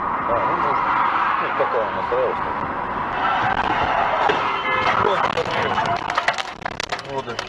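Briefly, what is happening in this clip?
Dash-cam audio from several clips in turn: voices and car noise inside a car's cabin.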